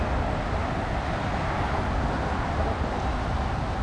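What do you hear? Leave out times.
Steady outdoor ambience: a low, even rumble of traffic with no distinct events.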